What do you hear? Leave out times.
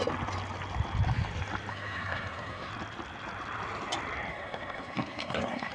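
Pot of beef stew simmering with a faint bubbling.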